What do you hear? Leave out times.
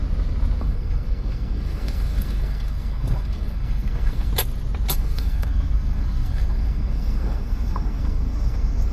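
Steady low rumble of a vehicle creeping along at walking pace, heard from inside the cab: engine and tyre noise.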